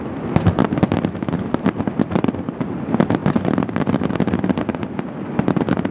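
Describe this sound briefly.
Dense barrage of aerial firework shells bursting: many sharp booms and cracks in quick, overlapping succession over a continuous rumble, with no pause.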